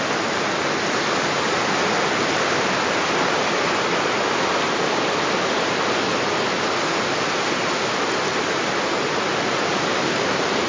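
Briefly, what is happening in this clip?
Ocean surf washing onto the beach.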